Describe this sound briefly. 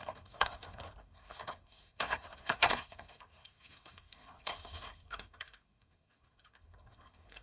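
A DVD box set and its packaging being handled: a string of sharp plastic clicks and taps.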